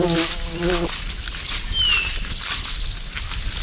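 Footsteps brushing through wet grass, with a flying insect buzzing close by for about the first second and a single short downslurred bird whistle about two seconds in.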